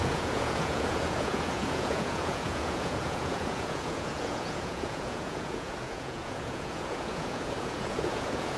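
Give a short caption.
Steady rushing of a waterfall.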